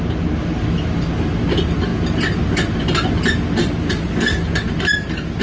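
Glass light globe being handled and turned on its wall fixture: about ten irregular light clicks and clinks from about one and a half seconds in, one with a brief glassy ring, over a steady low hum.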